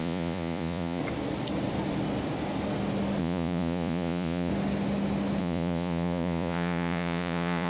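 Cabin noise inside a motorhome driving at highway speed: a steady engine drone with a constant low hum over road and wind noise. The noise shifts slightly and gets a little louder about six and a half seconds in.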